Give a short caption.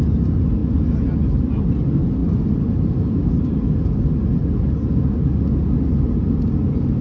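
Steady low roar of an Airbus A321's CFM56 jet engines and airflow, heard from inside the passenger cabin, with a faint steady whine above it.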